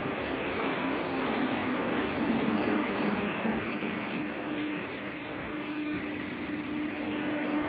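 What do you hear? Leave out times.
Steel mill machinery running.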